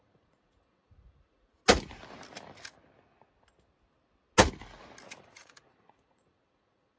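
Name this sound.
rifle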